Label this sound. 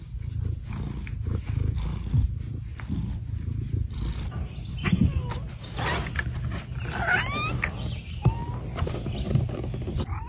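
cat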